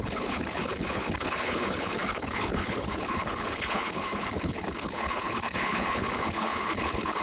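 Off-road buggy engine running at speed along a gravel dirt track, under a dense, steady rumble of wind and tyre noise.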